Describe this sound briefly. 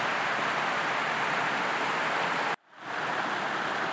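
Small creek waterfalls rushing steadily over rock ledges.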